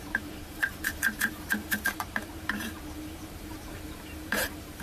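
Cleaver chopping shallots on a wooden cutting board: a quick run of about a dozen light knocks over two seconds, then a single knock near the end.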